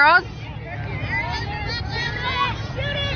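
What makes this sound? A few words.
voices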